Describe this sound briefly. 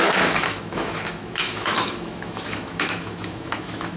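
Small freshly cut wooden frame end bars being swept together by hand on a metal table saw top: scraping slides and a scatter of light wooden clicks and knocks.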